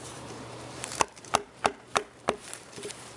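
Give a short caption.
Wooden mallet striking a carving chisel into a log, sharp wooden knocks as the chisel pares away wood in detail carving.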